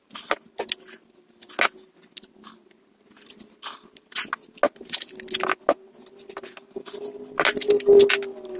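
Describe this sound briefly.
Masking tape being pulled from the roll, torn and pressed around a steel hammer head: scattered short crackles and clicks, with a few sharper knocks.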